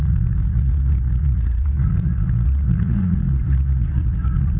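Can-Am Maverick side-by-side's engine running steadily as it drives, with a brief rev up and back down about three seconds in.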